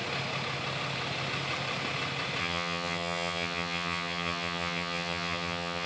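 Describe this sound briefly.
Heavy truck engines idling steadily.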